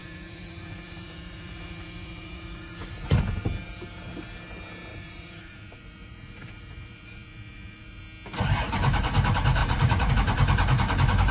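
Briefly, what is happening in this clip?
Cold start of a 1989 Dodge Ram's 12-valve Cummins inline-six diesel, unused for a while.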